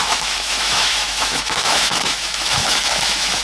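Bubble wrap being handled and pulled away from a cardboard carton, crinkling steadily with many sharp crackles, a cluster of louder ones a little past the middle.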